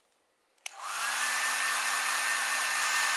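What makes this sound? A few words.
hair dryer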